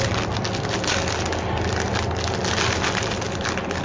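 Thin plastic packaging crinkling and rustling in irregular crackles as hands turn a plastic-wrapped roll.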